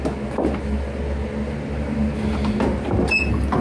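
Handling of an MPress clamshell heat press: a sharp click about half a second in, then several clicks and a clunk with a brief metallic ring near the end as the press is worked to flatten wrinkles out of a T-shirt.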